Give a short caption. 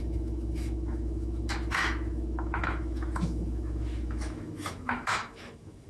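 Plastic dog puzzle feeder being worked by a puppy: irregular clicks and clatters as its lids and sliders are nosed and pawed aside.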